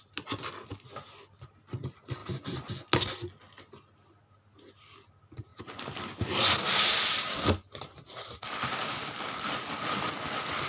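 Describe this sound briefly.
A cardboard shipping box being opened by hand: packing tape tearing, cardboard flaps scraping, and plastic wrapping crinkling in irregular bursts.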